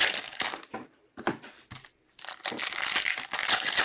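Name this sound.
card pack wrapper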